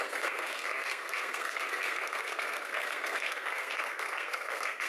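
Audience applauding: many hands clapping together in a dense, steady patter that eases off at the very end.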